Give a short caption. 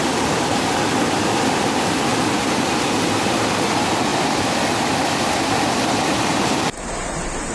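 Floodwater rushing steadily past, a continuous even noise without breaks.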